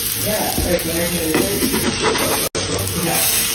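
Banana-and-egg pancake batter sizzling faintly on a hot griddle, with a spatula scraping under the pancakes. The sound cuts out for an instant about two-thirds of the way through.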